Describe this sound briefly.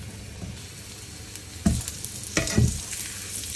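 Bagels and hash browns frying in an oiled nonstick frying pan.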